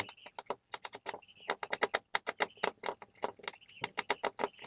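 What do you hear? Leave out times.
Kitchen knife slicing shallots on a wooden chopping board.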